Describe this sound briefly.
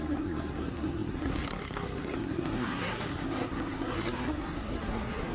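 Dirt bike engine heard from on board while riding. It runs continuously, its pitch rising and falling again and again as the throttle opens and closes.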